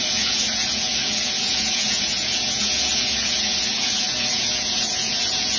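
Overhead rain shower head running, water spraying down in a steady, even hiss.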